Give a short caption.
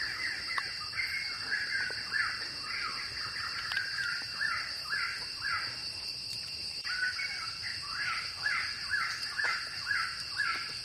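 Forest ambience: a bird singing long runs of quick, repeated chirps, pausing briefly a couple of times. Under it runs a steady, high insect drone.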